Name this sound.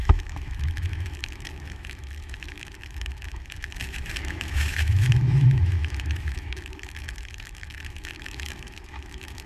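skiing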